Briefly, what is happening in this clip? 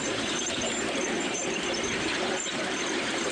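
Ride-on miniature railway train running along its track: a steady rattle of steel wheels on the rails, with a thin high squeal of the wheels coming and going.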